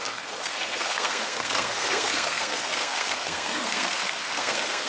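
Water splashing and churning as several soldiers crawl on their bellies through a flooded, muddy pit, a steady rush of sloshing with scattered sharper splashes, growing fuller after the first second.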